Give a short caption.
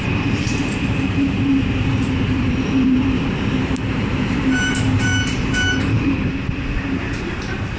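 Metro train running with a steady rumble and a low motor hum.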